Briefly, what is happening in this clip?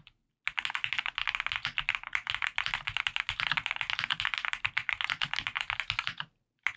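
Continuous fast typing on a custom mechanical keyboard with Gateron Ink Black v2 linear switches, lubed with Krytox 205g0, in a polycarbonate plate with PBT keycaps: a dense stream of keystrokes.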